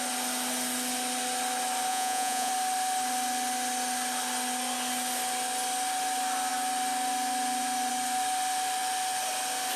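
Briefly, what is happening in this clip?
Three-head CNC mortising machine at work, its router spindles giving a steady whine as the heads move over and cut into the clamped wooden parts. The level swells and eases a little as the heads move.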